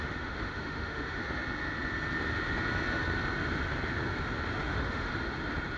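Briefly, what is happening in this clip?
Kawasaki Ninja 300's parallel-twin engine under way with wind rushing over the camera microphone.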